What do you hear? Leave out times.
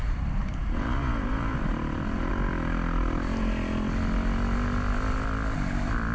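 Dirt bike engine running as it is ridden, its pitch repeatedly rising and falling as the throttle is opened and closed through the gears.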